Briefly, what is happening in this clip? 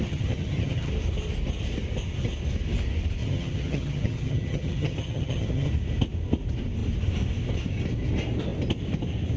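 Freight cars of a long train rolling past on steel rails: a steady rumble and hiss of wheels on track, with occasional faint clicks.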